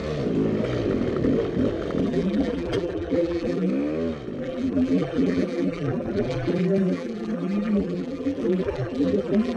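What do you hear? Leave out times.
Dirt bike engine revving up and down over and over.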